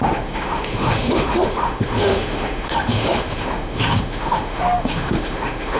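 A dog drinking, lapping water from its bowl in short, irregular strokes.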